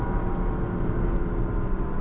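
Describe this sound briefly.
JCB Fastrac 4220 tractor's engine running steadily while it pushes a snow plough, heard from inside the cab. Its pitch rises a couple of times and briefly sags as engine speed changes.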